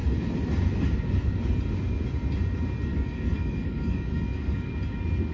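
Union Pacific train's open hopper cars rolling past on the rails: a steady low rumble with a few faint, steady high tones above it.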